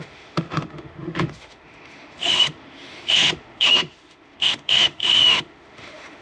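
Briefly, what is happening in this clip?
Cordless drill driving a windshield cut-out wire winder, pulling the cutting cord through the urethane.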